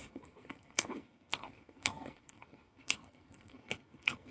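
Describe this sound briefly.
Chewing of rice and chicken leg eaten by hand, with many short, sharp crunches and smacks throughout.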